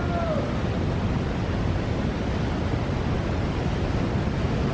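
Steady rushing noise of a waterfall on the Linville River, water pouring over rock close by. A brief rising-and-falling call cuts through it right at the start.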